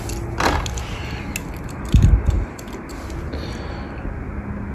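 Handling noise from a die-cast toy car being picked up and turned in the hand: a sharp click, a few faint ticks, and a dull low thump about two seconds in.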